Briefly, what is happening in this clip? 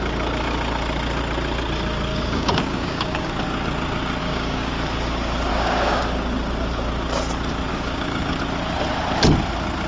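Volkswagen Passat 1.9 TDI four-cylinder turbo-diesel idling steadily.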